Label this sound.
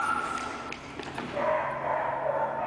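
dog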